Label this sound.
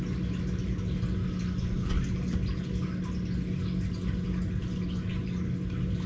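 background hum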